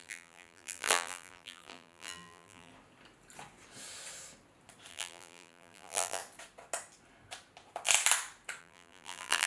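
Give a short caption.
King crab leg shell cracking and crunching as it is pried apart by hand and snipped with kitchen scissors.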